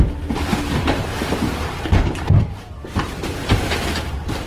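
Grocery items being handled and set down on a surface: a few sharp knocks, the loudest about two and a half seconds in, with quieter handling noise between.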